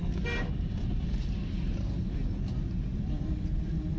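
Steady low rumble of a car driving, heard from inside its cabin: engine and road noise. A brief higher-pitched sound comes about half a second in.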